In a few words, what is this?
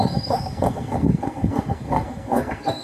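scissors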